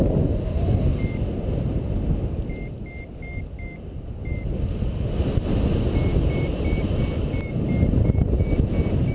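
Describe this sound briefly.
Paragliding variometer beeping in short high tones over rushing wind on the microphone.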